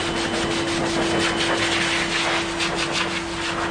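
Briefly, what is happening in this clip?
Pet grooming blower dryer running: a steady rush of air from its hose with a constant motor hum, blowing over a wet cat's fur to dry it after a bath.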